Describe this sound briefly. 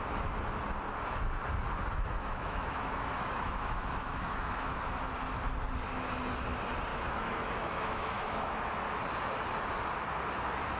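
Aircraft engine noise at an airport. It is steady.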